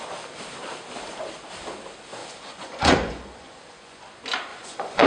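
A sudden thud about two and a half seconds in, a smaller knock, then a loud bang near the end that dies away over about half a second.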